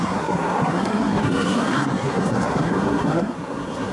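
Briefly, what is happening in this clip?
Freight train of empty log wagons rolling past at a level crossing: a loud, continuous rattling rumble of wagons and wheels on the rails.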